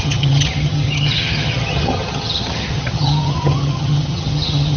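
Chickens pecking at chopped vegetables in a metal bowl, their beaks making irregular small clicks on the bowl, with one brief soft chicken call a little past the middle.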